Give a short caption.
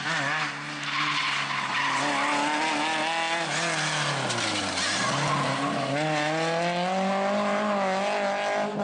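Rally cars driven flat out in turn: engines revving high and dropping back through gear changes, with tyres squealing and skidding as the cars slide sideways.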